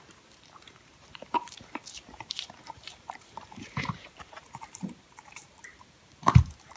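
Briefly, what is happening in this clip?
A young Hamiltonstövare hound gnawing and crunching on a raw chicken leg quarter, with irregular wet bites and crunches and a few louder crunches.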